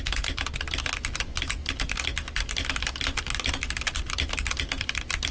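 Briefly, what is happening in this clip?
Steady fast typing on a stock Redragon K641 Pro Shaco, an aluminium-cased 65% mechanical keyboard with Redragon Red linear switches and double-shot PBT keycaps: a dense, unbroken stream of keystroke clacks.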